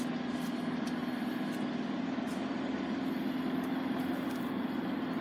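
Steady drone of a car driving, heard from inside the cabin: engine hum and road noise, with a few faint ticks.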